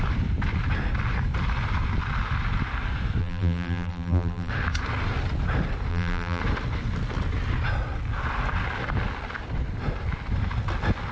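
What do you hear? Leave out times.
Mountain bike being ridden on a dirt trail: wind buffeting the camera's microphone in a heavy low rumble, with tyre noise on the dirt and frequent short knocks and rattles as the bike goes over bumps.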